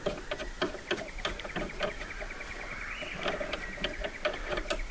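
Fingers working behind plastic boot trim, turning the tail-light assembly's wing nut on its long threaded stud: irregular small clicks, taps and scrapes.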